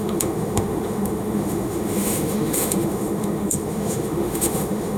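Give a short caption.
Small plastic building-block pieces handled and pressed together by hand: scattered sharp clicks and taps of plastic on plastic.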